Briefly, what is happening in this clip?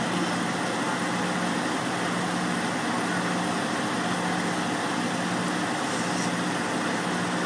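Vehicle engine idling, heard from inside the cab: a steady hum.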